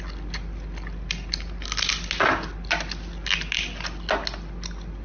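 Cooked lobster shell cracking and snapping as it is peeled off by hand: a run of sharp crackles from about one to four seconds in, loudest near the middle.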